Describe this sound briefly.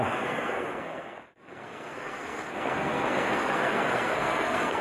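Sea waves breaking and washing over shore rocks.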